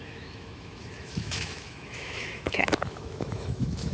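Wind rumbling on the microphone, with a few short rustles of persimmon leaves and twigs as a leaf is picked from the branch.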